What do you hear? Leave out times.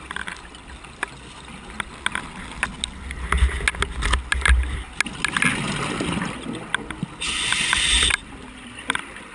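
Scuba diver breathing through a regulator underwater.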